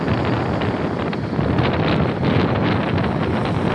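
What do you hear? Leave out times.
Wind buffeting the microphone, heavy and steady, over military vehicles driving past: the engines and tyres of a six-wheeled army truck and Humvee-type vehicles.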